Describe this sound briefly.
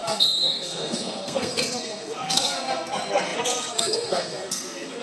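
Basketball game sounds on a hardwood gym court: a ball bouncing, mixed with players' footsteps and voices calling out in the large hall.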